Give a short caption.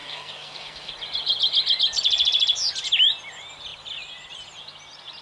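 Songbirds singing and chirping, many short whistled notes overlapping.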